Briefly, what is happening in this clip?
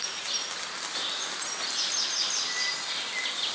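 Songbirds singing faintly in a forest.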